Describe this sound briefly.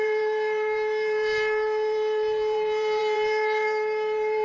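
Overhauled E57 electromechanical siren sounding a test alarm: it winds down in pitch.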